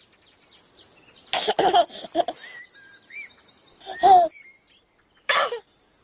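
A baby giggling in three short bursts, over small birds chirping in the background.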